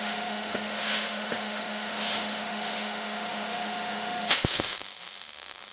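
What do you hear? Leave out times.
MIG welding arc on 16-gauge stainless exhaust tubing, fed .030 ER70S-6 wire at 180 inches per minute from an ESAB Rebel 215ic.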